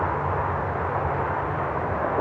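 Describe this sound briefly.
Steady rushing drone of a jet airliner flying overhead, with a low hum under it.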